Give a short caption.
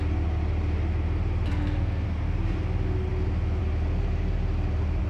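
Engine of a modified Jeep-style off-road vehicle running steadily, a deep, even rumble.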